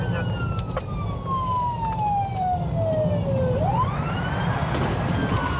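Police car siren in slow wail mode, heard from inside the pursuing patrol car. The wail falls steadily for several seconds, climbs back up about four seconds in and starts to fall again, over the steady low rumble of the car's engine and tyres.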